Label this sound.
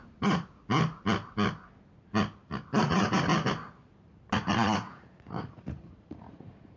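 squeeze toy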